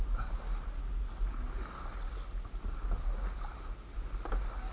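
Small boat on the river, water lapping and splashing around the hull over a steady low rumble, with a faint knock about four and a half seconds in.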